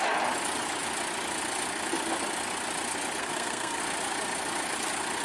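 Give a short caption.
Combine harvester's engine running steadily.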